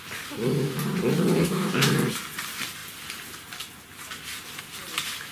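Czechoslovakian wolfdog growling low for about two seconds, starting about half a second in.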